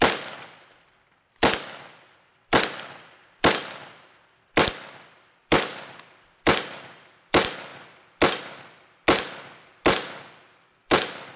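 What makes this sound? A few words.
rifle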